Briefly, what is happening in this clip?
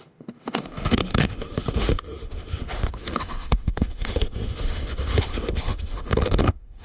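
Handling noise on an action camera.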